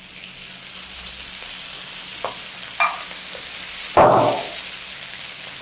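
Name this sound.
frying pan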